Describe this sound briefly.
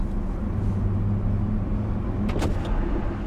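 Jaguar F-Type R Coupé's supercharged 5.0-litre V8 running at steady low revs while cruising, heard from inside the cabin.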